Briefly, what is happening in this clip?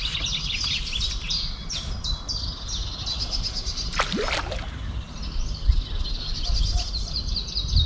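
Small birds singing in fast, high chirping trills, repeated again and again.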